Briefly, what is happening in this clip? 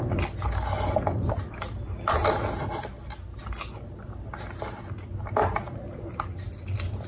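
A white plastic fork clicking and scraping in a black plastic takeout tray as food is forked up and eaten, with chewing between the many short sharp clicks.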